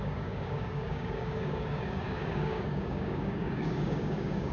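Southeastern Class 395 Javelin electric train moving slowly along the platform past the listener, giving a steady running noise of wheels and motors.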